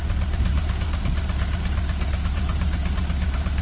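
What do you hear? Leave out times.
Boom lift's engine running steadily.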